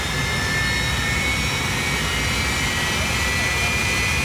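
Jet engine of the AfterShock jet-powered fire truck running up: a loud, steady rush with a high whine slowly rising in pitch.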